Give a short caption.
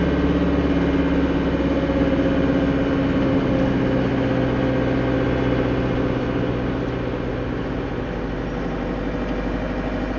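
Vehicle engine running steadily, heard from inside the cab.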